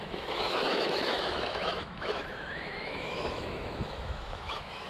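Small battery-powered RC truck driving on a gravel path: a hissy rush of tires on gravel, loudest about a second in, then the electric motor's whine gliding up in pitch about three seconds in.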